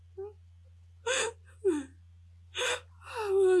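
A woman crying in distress: a few sharp gasping sobs, then a long wail falling in pitch near the end, over a steady low hum.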